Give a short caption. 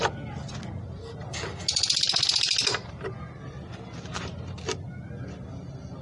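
Lovebirds calling.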